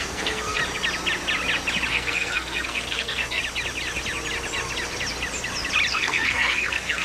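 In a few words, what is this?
bird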